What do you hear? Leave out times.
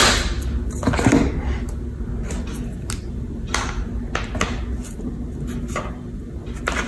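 Handling noises as an iPad Pro in its protective wrap is lifted out of its cardboard box: light taps and clicks with brushing rustles.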